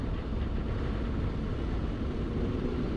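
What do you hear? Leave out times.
A motorcycle is on the move, with a steady heavy rumble of wind and road noise.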